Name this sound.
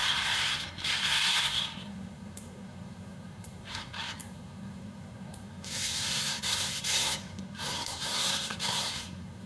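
servo motor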